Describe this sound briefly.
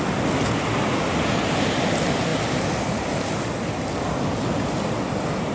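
Surf washing onto a sandy beach, a steady rush of waves, with wind rumbling on the microphone.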